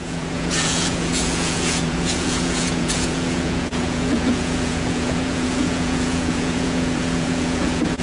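Aerosol can of brake cleaner sprayed in about five short hissing bursts onto a welded steel frame body mount, cleaning it before coating. A steady low hum runs underneath.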